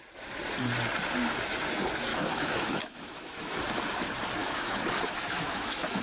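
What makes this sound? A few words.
pool water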